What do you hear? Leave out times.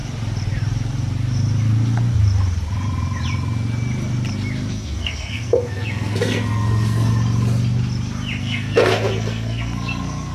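Birds calling outdoors.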